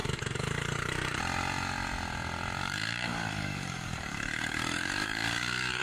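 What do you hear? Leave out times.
ATV engines running and revving, the engine pitch sweeping up and down several times, with abrupt jumps in the sound where the shots change.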